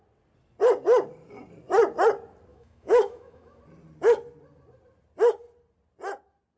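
Dog barking: about nine short barks, some in quick pairs.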